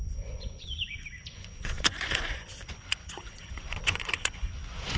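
Kayak fishing handling noise: scattered sharp clicks and knocks of tackle against the kayak, and a fleece sleeve brushing over the chest-mounted camera's microphone.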